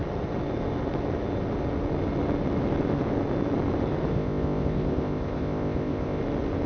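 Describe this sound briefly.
Electric motor and propeller of an RC motor glider, heard from a camera on board.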